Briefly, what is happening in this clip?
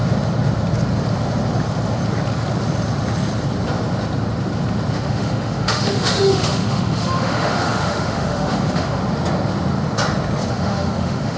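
A steady low rumble.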